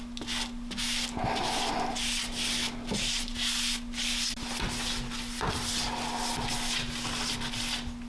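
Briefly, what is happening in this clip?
Bristle brush stroking finish onto a wooden bed post: rapid, uneven back-and-forth scratchy strokes, with a steady low hum underneath.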